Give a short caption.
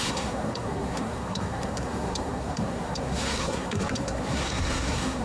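Porsche 911 GT3's turn-signal stalk clicked.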